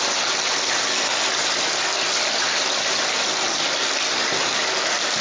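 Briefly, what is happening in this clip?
Marinated chicken pieces deep-frying in hot oil in a stainless steel pan: a loud, steady sizzle that starts as the pieces go in.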